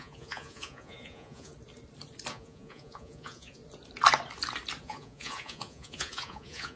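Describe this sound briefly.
Small splashes and drips as a kitten is washed by hand in shallow bath water.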